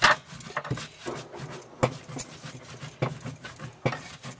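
Glass bangles clinking and a grinding stone scraping as chilies and spices are crushed by hand on a flat stone: a run of sharp, irregular clinks over a rough rubbing sound.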